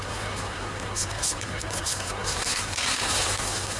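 Christmas wrapping paper on a small box being slit with a multitool knife blade and torn open: a run of short crinkles, scrapes and rustles, busiest about three seconds in. An electric fan hums steadily underneath.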